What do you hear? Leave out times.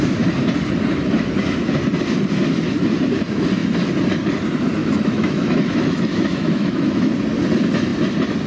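Freight cars of a CSX manifest train rolling past: a steady rumble with faint clicks of the wheels over the rail joints.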